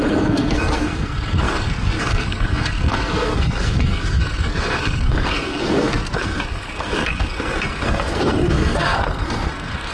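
Bicycle rolling round a pump track over tarmac and packed dirt: a steady rumble of tyre noise, dotted with short knocks and rattles from the bike as it goes over the rollers.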